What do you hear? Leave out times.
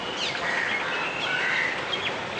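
Several birds calling in the trees: short high chirps and quick whistled glides throughout.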